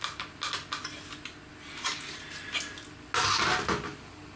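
A hard plastic model tank hull is handled, giving light clicks and taps, then set down on a wooden table with a loud clatter about three seconds in. A shorter scraping rustle follows about a second later.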